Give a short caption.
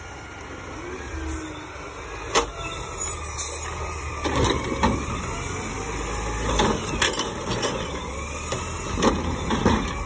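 Mack front-loader garbage truck running, its diesel engine revving with a whine that rises and falls as the cart-grabbing arm on its front can works, with repeated clanks and bangs of recycling carts and their contents being handled and tipped.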